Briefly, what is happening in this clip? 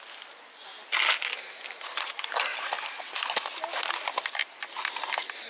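Close handling noise from a camera being gripped and repositioned by hand.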